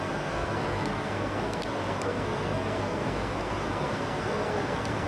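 Steady traffic noise of a line of Corvettes idling and creeping forward in slow parade traffic: an even low rumble under a wide hiss.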